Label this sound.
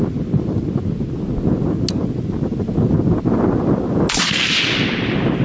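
rifle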